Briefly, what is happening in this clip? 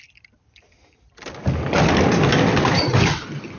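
Wooden outbuilding door being worked open: a few light clicks.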